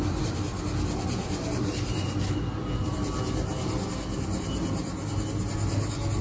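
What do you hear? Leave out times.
Colored pencil shading on card with a blunt, slanted lead: faint, steady scratching of the strokes.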